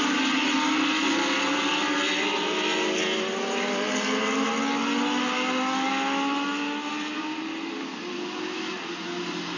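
Several Legends race cars running in a pack, their Yamaha motorcycle four-cylinder engines revving high with overlapping notes rising together as they accelerate. The sound eases a little about seven and a half seconds in.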